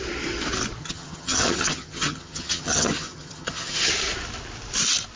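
A few brief scrapes and knocks of a gloved hand working a handbrake cable at its metal retaining clip under a car, spaced irregularly a second or so apart.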